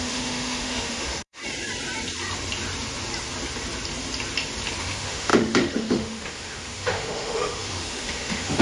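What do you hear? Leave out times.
Sliced onions bubbling in liquid in a large aluminium stockpot, a steady hiss of simmering.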